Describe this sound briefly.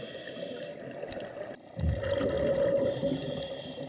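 Scuba regulator breathing heard underwater.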